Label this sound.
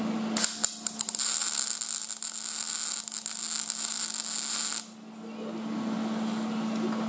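welder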